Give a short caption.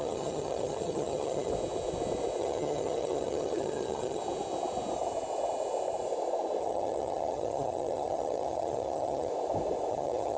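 Small RC trucks' electric motors and gearboxes running steadily with a grinding hiss as the trucks crawl over dirt mounds.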